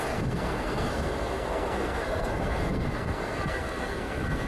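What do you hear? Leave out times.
CSX double-stack intermodal train's well cars rolling past, with a steady noise of steel wheels running on the rails.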